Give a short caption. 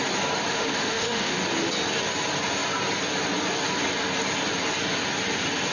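Spoon stirring fish curry in a metal wok over a gas burner: a steady hiss under a few sharp clinks of the spoon against the pan, four in all. The curry is being stirred so it does not stick to the bottom as it thickens.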